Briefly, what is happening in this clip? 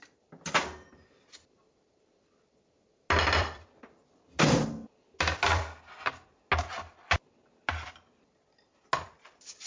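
Dishes, glassware and utensils being handled.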